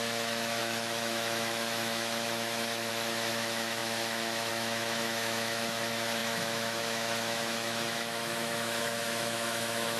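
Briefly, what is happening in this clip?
Petrol-engined balloon inflator fan running steadily, blowing cold air into a hot air balloon envelope during cold inflation.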